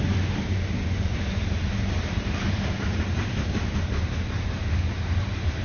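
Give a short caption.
Loaded freight cars, centerbeam flatcars stacked with lumber, rolling past close by: a steady rumble of steel wheels on the rails.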